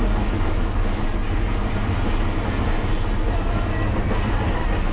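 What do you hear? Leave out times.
Caterpillar D7R LGP bulldozer's diesel engine and tracks running steadily under load as the blade pushes snow, heard from inside the cab.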